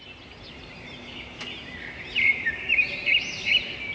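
Small birds chirping and twittering in quick, high, repeated calls. The sound fades in at the start, and the calls are loudest in a cluster of sharp chirps a little past halfway.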